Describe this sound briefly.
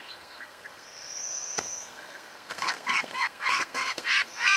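Wild bird calls.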